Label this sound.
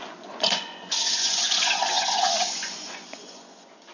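water pouring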